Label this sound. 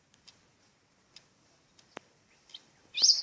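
bird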